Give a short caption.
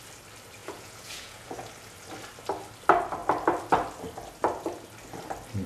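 A cooking utensil stirring chopped bottle gourd and tomato in a pan with water, scraping and knocking against the pan.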